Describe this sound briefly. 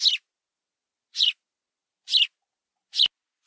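House sparrow chirping.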